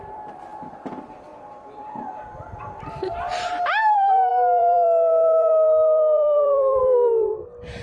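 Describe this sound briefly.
Dog howling.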